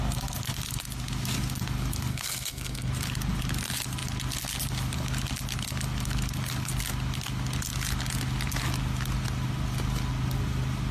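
Irregular crackling and crinkling, like crinkly plastic snack wrappers being handled while a macaque eats, over a low steady hum.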